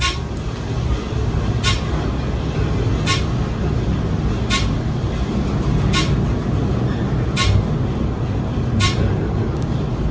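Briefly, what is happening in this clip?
Scenic elevator cab travelling down its hoistway: a steady low rumble of the moving car.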